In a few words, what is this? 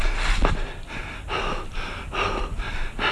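breathing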